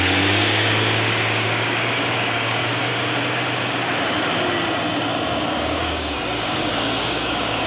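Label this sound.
truck engine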